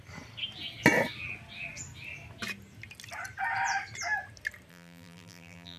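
Domestic chickens calling: a run of short calls in the first two seconds, then one longer call, like a rooster's crow, about three and a half seconds in. A single sharp metallic clink about a second in, typical of a steel serving spoon striking a steel plate.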